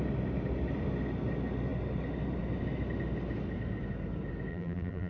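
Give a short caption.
Diesel engine of a 1993 Kenworth semi tractor driving across a dirt yard.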